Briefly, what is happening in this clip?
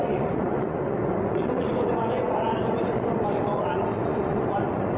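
Loud, steady drone of ship's machinery heard inside an enclosed steel pump room, running without a break.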